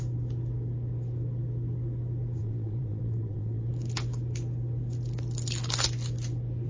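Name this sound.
candy wrapper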